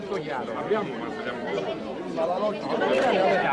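Several people in a small crowd talking at once, their voices overlapping into indistinct chatter that grows louder near the end.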